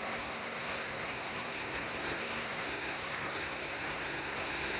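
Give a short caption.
A small waterfall pouring down rock ledges into a shallow pool: a steady rush of falling and splashing water.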